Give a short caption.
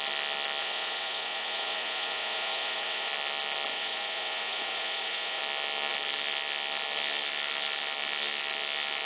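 AC TIG welding arc on aluminium from a Longevity Innovator 255i, run with pulse off, giving a steady, unbroken buzz of many evenly spaced tones over a high hiss as the bead is laid along a fillet joint with 5356 filler rod.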